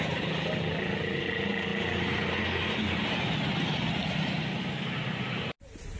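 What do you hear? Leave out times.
Outdoor road noise.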